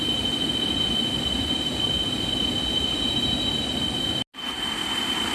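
Steady rush of flowing river water with a constant high-pitched insect drone over it. The sound cuts out for a split second about three-quarters of the way through, then carries on with a little more hiss.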